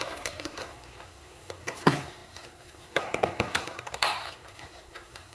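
Plastic casing of a CPAP machine being handled and pried apart by hand: scattered clicks and knocks of plastic parts, a louder knock about two seconds in, and a brief high squeak about a second later.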